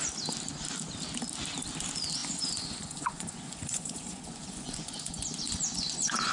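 A plastic squeeze bottle of ketchup being squeezed onto bread rolls, with quiet squelches and squeaks. Faint campfire crackles and a few short high chirps run underneath.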